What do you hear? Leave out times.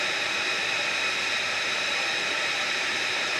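Jet engine running steadily, a constant rush of noise overlaid with several steady high-pitched whining tones.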